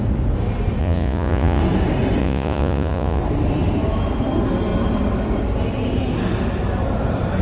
Archaeology Museum entry hall Athens, Greece - beeps in the reverberant hall